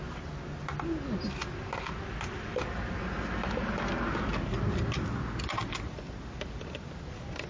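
Scattered clicks and clacks of a plastic carburetor air-intake cover being fitted onto an outboard motor's carburetors, with a screwdriver knocking against it; the loudest clack comes about five and a half seconds in.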